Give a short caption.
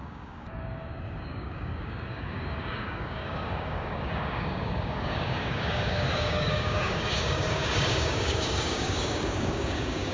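Twin-engine jet airliner on landing approach passing low overhead.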